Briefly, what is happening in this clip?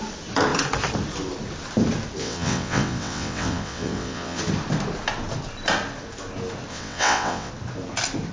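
Low murmuring voices and shuffling, broken by a handful of scattered sharp clicks and taps.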